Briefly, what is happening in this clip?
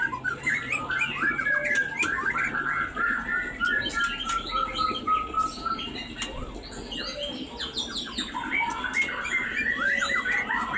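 White-rumped shama calling in dense, fast runs of chattering, squawky notes and short whistled phrases, the mating calls used to bring shamas into breeding condition. Sharp clicks are scattered through the calls.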